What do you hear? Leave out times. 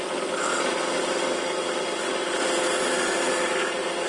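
Small Kamui cue-tip lathe running with a steady hum while a hand-held flat blade scrapes the spinning Kamui Clear cue tip, smoothing it to finish its shape.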